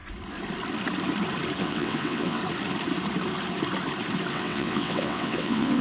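A small creek trickling and running steadily, starting abruptly.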